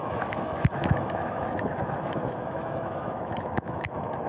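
Sur-Ron X electric dirt bike riding over wet pavement: steady hiss of tyres on the wet surface with a faint electric-motor whine. Two thumps come about a second in, with scattered light ticks throughout.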